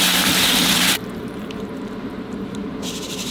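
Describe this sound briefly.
Sliced beef and green onions sizzling in a hot frying pan over medium-high heat as they are stir-fried with chopsticks, with a few soft knocks against the pan.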